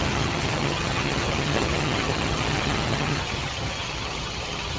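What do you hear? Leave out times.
Heavy rain pouring down: a dense, steady hiss.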